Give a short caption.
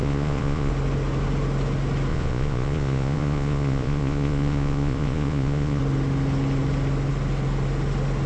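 Helicopter in flight: a steady, loud drone of engine and rotor with a strong low hum.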